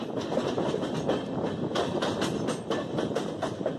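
Passenger train coaches' wheels clattering along the rails: many sharp, irregular clacks over a steady running rumble, heard from the open door of the moving train.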